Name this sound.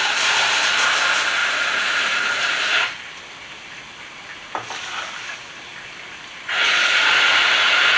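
water tap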